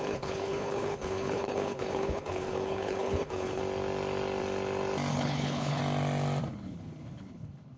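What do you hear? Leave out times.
Pickup truck's V8 engine held at high revs through a burnout, running steadily near the top of its range while the rear tyres spin. The sound switches abruptly several times between takes.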